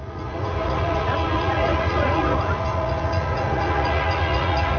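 Locomotive horns blowing chords over the low rumble of passing trains, with a level-crossing bell ringing in quick, even strikes. The sound swells up over the first second and then holds loud.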